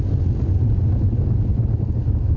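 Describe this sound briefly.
Helicopter noise: a loud, dense low rumble with a hissing top.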